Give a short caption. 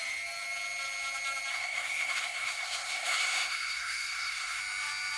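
High-speed handheld rotary tool with a sanding drum running against the brass of a cartridge-case lighter: a steady high whine that dips in pitch now and then as it bears on the metal.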